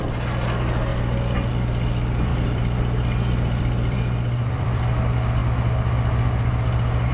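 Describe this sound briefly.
Diesel-hauled train running by, with a steady low engine drone throughout.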